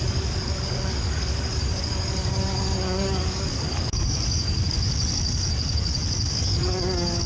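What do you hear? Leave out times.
Late-summer insect chorus.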